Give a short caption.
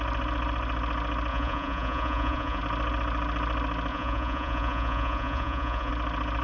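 Single-cylinder engine of a 1995 Honda Foreman 400 four-wheeler idling steadily while parked.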